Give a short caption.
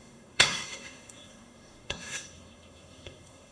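A kitchen knife cutting raw chicken breast into cubes on a wooden cutting board.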